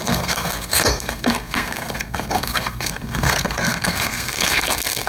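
A small paperboard box being opened by hand: the tape seal popped and the flap pulled back, with paper rustling and a run of sharp clicks, the loudest about one and one and a half seconds in.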